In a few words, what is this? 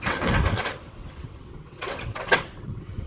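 stones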